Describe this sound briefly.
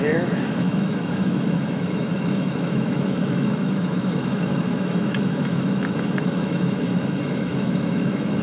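Propane foundry burner running with a steady, even roar, fed at about 20 PSI, its flame swirling around the crucible as the melt heats.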